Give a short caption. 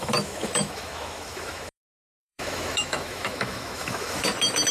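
Canal lock paddle gear being wound up with a windlass: the ratchet pawl clicks in quick runs of metallic ticks, with pauses between turns.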